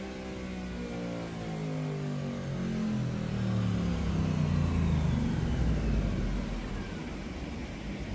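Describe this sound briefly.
Ford S650 Mustang GT's 5.0-litre Coyote V8, through its factory active exhaust, running on a chassis dyno.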